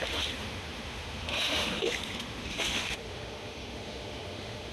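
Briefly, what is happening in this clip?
A hooked brown trout splashing and thrashing at the water surface as it is brought in.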